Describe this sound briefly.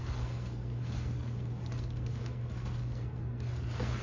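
Rice Krispies cereal pouring from a plastic bag into a measuring cup: a steady, light pattering rustle of the dry grains.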